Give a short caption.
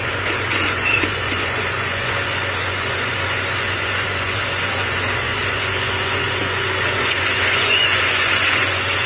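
Hydraulic pile breaker squeezing a concrete pile head apart: concrete cracking and broken chunks clattering down over a steady machine hum.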